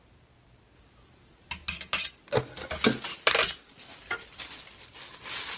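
Clear plastic packaging crinkling and rustling in irregular bursts as it is handled, with light clicks and knocks as the metal flamingo decorations are moved on a table. The handling starts about one and a half seconds in, after a quiet start.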